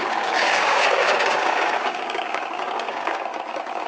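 Plastic toy bubble lawn mower pushed over concrete, its wheels and mechanism making a fast, steady rattling clatter, loudest in the first couple of seconds.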